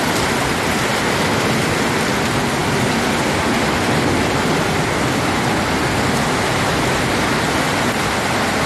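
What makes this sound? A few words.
rain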